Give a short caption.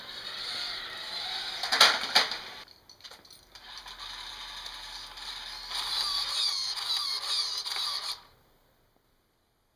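Radio-controlled toy buggy's electric motor and gears whirring as it drives over concrete.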